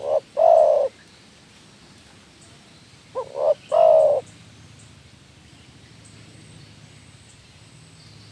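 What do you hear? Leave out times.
Spotted dove cooing.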